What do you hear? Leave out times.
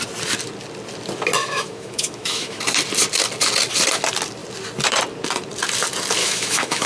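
Scissors cutting open a small yellow packet, with crinkling of the wrapping and irregular sharp clicks as it is handled and opened.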